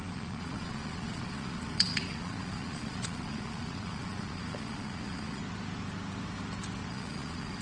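Steady low mechanical hum, with a few short sharp clicks: a quick double click about two seconds in, a single one a little later, and another double click at the end.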